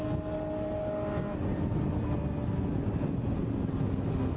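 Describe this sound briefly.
Yamaha FZ6's inline-four engine running at highway cruising speed, its note mostly steady with slow rises and falls in pitch as the throttle changes, under a rush of wind noise.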